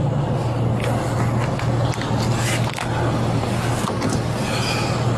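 A vehicle engine idling with a steady low hum, with a few short clicks and knocks scattered over it.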